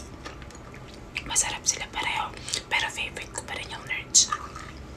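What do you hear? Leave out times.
Close-miked crunching and chewing of freeze-dried candy: irregular crisp crackles and wet mouth sounds in uneven clusters.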